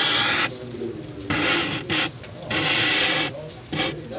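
A pen scratching across paper in several short drawing strokes, each about half a second long, with brief pauses between them.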